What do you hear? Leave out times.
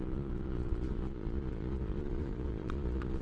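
Honda Click scooter's single-cylinder engine running at a steady cruise, heard under heavy wind buffeting on the mounted camera's microphone.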